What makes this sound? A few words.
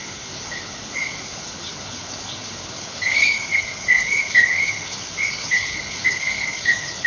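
bird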